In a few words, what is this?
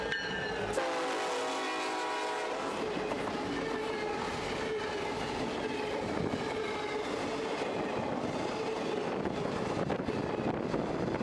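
freight train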